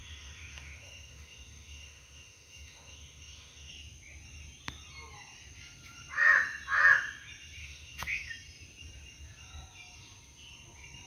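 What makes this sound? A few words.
crow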